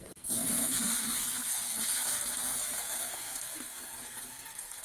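Soaking water gushing out of a tipped basin of cracked green olives through a plastic colander into a bucket. The rush starts suddenly about half a second in and slowly tapers off. This is the bitter soaking water being drained in the daily change while curing the olives.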